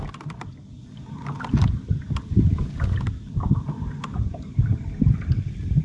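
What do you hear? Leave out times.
Water lapping and slapping against a kayak's hull as it moves over the lake.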